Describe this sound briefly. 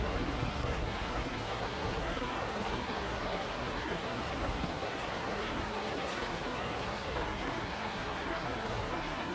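Shallow river running over boulders and stones: a steady rushing of flowing water.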